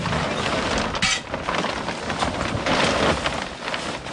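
Blue polyethylene tarp crinkling and rustling as it is dragged off a car, with a sharp snap about a second in.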